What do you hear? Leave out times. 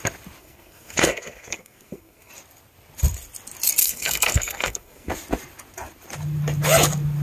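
Paper rustling and crinkling in irregular bursts as a large sheet of paper is handled.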